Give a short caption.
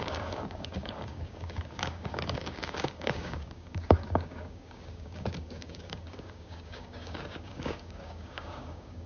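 A strawberry mochi's wrapper and bag crinkling and rustling as they are handled and opened, with many small clicks and taps.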